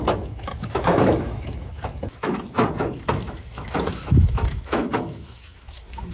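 Handling noise in a small room: scattered light clicks and knocks, with one louder thump about four seconds in.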